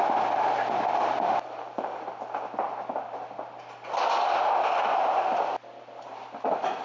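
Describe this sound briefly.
Firefighters getting into turnout gear: fabric rustling, footsteps and scattered knocks and clicks over a steady low hum. The sound changes abruptly several times as the scene cuts.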